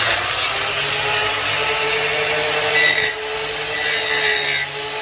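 Corded Ryobi angle grinder switched on, its whine rising as the motor spins up, then grinding off the rusted-on bolt heads of an exhaust manifold heat shield. The grinding stays steady and swells louder a few times as the wheel bites into the metal.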